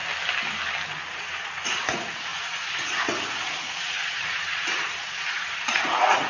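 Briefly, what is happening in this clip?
Pork intestine sizzling as it fries in hot oil in a wok.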